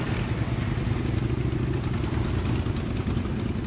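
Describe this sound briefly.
A long procession of motorcycles, a mix of sport bikes and cruisers, riding past one after another, their engines running steadily in an unbroken stream of engine noise.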